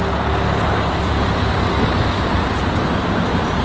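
Steady low rumble of a motor vehicle.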